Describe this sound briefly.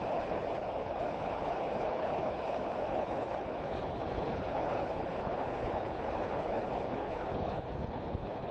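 Steady rush of wind over a hang glider in flight, heard as airflow noise on a wing-mounted camera's microphone.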